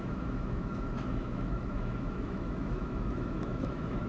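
Steady low background rumble with a thin, even hum above it and no distinct events.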